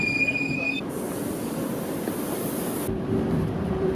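Train noise on a station platform: a steady high tone for about a second, then a high hiss for about two seconds, then a steady hum starting about three seconds in.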